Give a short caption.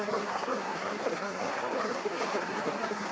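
Steady rush of shallow river rapids running over rocks.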